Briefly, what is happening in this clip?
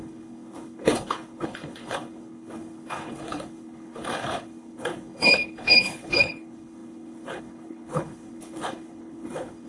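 Clicks, knocks and rattles from the opened CNY computerised embroidery machine as its handwheel and mechanism are turned and handled by hand, checking how stiffly it turns.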